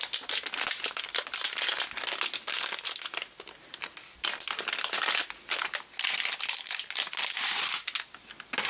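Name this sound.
plastic bag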